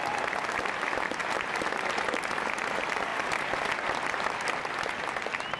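Audience applauding: many hands clapping in a dense, steady spread that dies down near the end.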